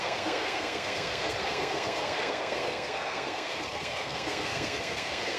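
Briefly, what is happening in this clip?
Express train's passenger coaches running through a station at speed without stopping.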